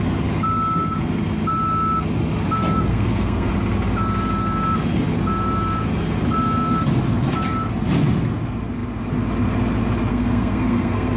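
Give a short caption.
CAT compact excavator's diesel engine running under load while it tracks up onto a trailer.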